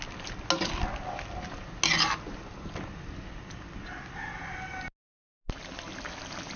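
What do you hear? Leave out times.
A metal ladle stirring simmering chicken afritada in a pan, clinking against the pan now and then over a steady low bubbling hiss.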